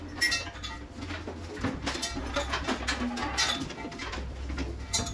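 Fishing boat's engine droning steadily under irregular knocks and clatter as orange marker buoys and their buoy line are thrown over the rail to start setting a halibut longline.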